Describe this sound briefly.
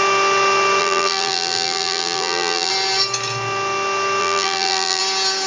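Table saw on a NISING combination woodworking machine running steadily and ripping pallet boards lengthwise.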